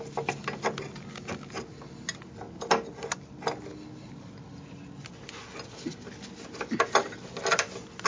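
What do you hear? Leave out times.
Irregular metallic clicks and clinks in several bursts as rear suspension hardware is handled and fitted by hand: a trailing-arm bushing plate with its new bushing, and a bolt with a ground-strap lug.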